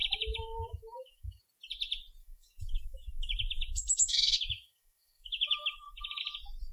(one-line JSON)
{"title": "klaushagen, uckermark", "date": "2010-04-10 14:58:00", "description": "sounds on a farm", "latitude": "53.23", "longitude": "13.58", "altitude": "107", "timezone": "Europe/Berlin"}